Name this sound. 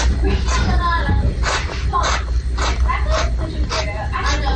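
scissors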